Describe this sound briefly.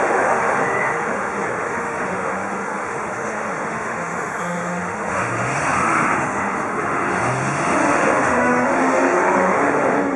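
Dense city street traffic heard from a moving bicycle in slow rush-hour traffic.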